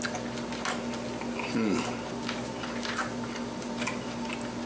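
A man chewing a bite of grilled lamb, with faint mouth clicks over a steady low hum. About two seconds in comes one short, falling "mm" of approval.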